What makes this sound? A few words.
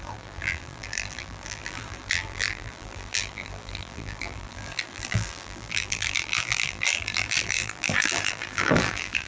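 spinning top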